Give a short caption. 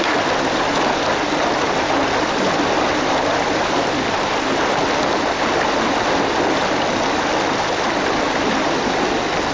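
A small river's water running steadily over its bed, an even rushing wash.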